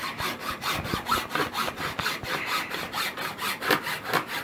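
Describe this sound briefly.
Hand saw cutting through a wooden board with steady, repeated back-and-forth strokes.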